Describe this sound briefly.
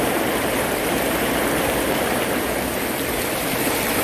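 A shallow, fast stream rushing over stones, a steady sound of running water.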